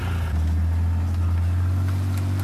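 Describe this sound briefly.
Kawasaki Mule side-by-side utility vehicle driving, its engine running steadily.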